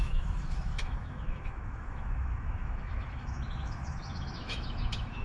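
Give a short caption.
Small birds chirping in quick repeated runs over a steady low outdoor rumble, with a few sharp faint clicks.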